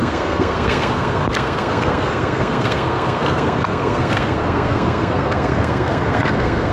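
The fast-flowing Truckee River rushing steadily over rocks. A few light clicks come through it, with a sharper tap about four seconds in.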